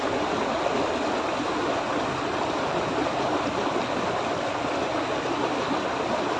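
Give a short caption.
Small rocky stream rushing steadily over a low cascade of white water.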